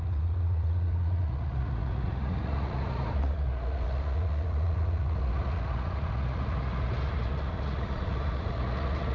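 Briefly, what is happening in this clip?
A vehicle's engine running while under way, with wind rush on the microphone.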